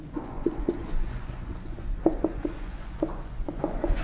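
Marker pen writing on a whiteboard: a string of short, separate strokes and taps as words are written.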